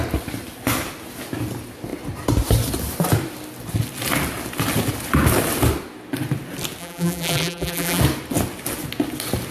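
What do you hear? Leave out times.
A taped cardboard box being cut open with scissors: irregular snips, knocks and thuds as the tape and flaps are cut and pulled back.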